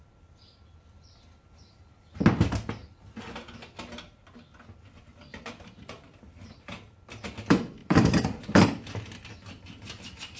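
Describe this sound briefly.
Metal and plastic clattering and knocking as a set-top box's sheet-metal chassis is handled and taken apart with a screwdriver.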